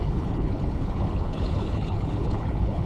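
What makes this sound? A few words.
ocean waves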